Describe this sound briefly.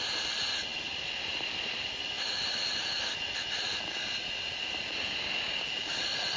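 Steady cockpit noise inside an F-16 in flight: its single jet engine and rushing air.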